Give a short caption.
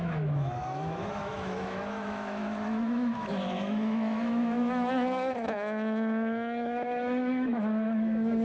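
Peugeot 205 rally car's four-cylinder engine running at high revs on a stage.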